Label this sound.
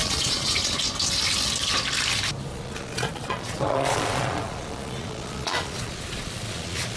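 water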